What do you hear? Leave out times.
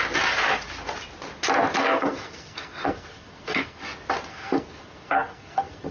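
Timber planks knocking and clattering as softwood shed floor joists are handled and laid down, in irregular wooden knocks of varying loudness.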